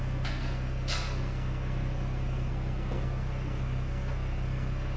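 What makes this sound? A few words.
engine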